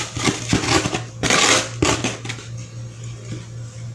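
Grated toilet-block shavings tipped from a plate into a pot of grated soap: a run of clicks and knocks, then a louder rustling scrape about one and a half seconds in, fading to a few light ticks.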